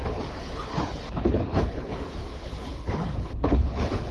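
Load of ice pouring from a tipped bin and sliding down a chute: a steady rushing rattle with several heavy thumps as chunks drop.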